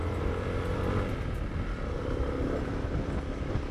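Yamaha Sniper 155's single-cylinder four-stroke engine running as the scooter-style motorcycle is ridden slowly along a street, mixed with wind and road noise. The engine note eases off about a second in.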